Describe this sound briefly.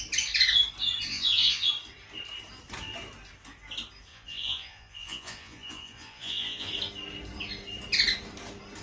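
Common linnet singing in a cage: twittering, buzzy trilled phrases in two main runs, a few scattered notes between them, over a faint low steady hum.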